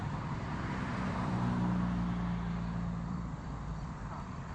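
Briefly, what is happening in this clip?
Road traffic: cars passing one after another on a multi-lane road, each swelling and fading as it goes by.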